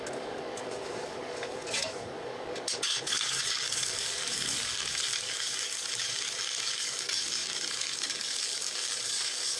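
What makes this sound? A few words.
arc welder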